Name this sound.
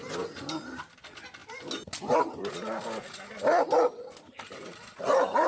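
dog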